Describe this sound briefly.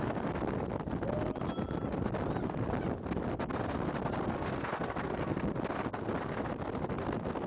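Motorboat running at speed over choppy water: steady rushing engine and water noise, with wind buffeting the microphone throughout.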